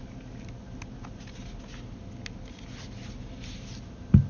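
Hands handling a Zenbre Z4 Bluetooth speaker: faint rubbing and small clicks as it is turned over, then one low thump about four seconds in as it is set down on the desk.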